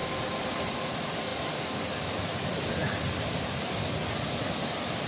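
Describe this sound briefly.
Steady rushing noise of twin waterfalls, two streams about 20 m high pouring into a rocky pool.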